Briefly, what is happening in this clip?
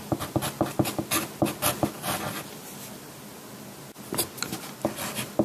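Wooden pencil writing on paper close to the microphone: runs of short scratching strokes and light taps, in several bursts with brief pauses between them.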